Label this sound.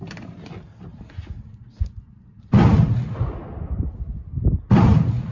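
pistol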